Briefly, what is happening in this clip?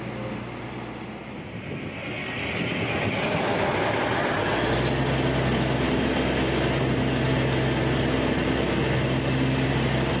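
Truck-mounted borewell drilling rig running.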